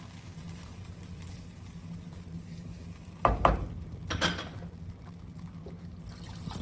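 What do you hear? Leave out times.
Roux, vegetable and tomato mixture for étouffée sizzling steadily in a deep saucepan over raised heat, with stirring.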